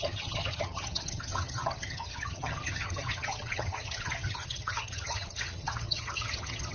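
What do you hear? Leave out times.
Water trickling and dripping in many small quick splashes, over a low steady rumble.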